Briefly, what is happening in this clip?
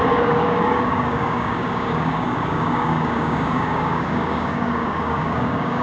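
Cat 374F excavator's diesel engine and hydraulics running steadily under load as it swings and digs, with a constant whine over the engine drone.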